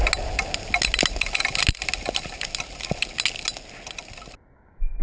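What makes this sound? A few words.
explosion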